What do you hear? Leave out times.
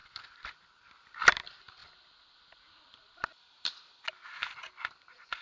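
Beach volleyball being played: irregular sharp knocks and clicks of the ball being hit and handled.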